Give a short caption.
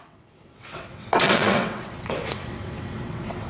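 DeWalt DCS369 cordless one-handed reciprocating saw cutting a wooden 1x2 board clamped in a bench vise.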